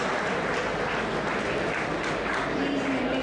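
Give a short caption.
A hall audience applauding, many hands clapping at once right after the ceremony is declared closed.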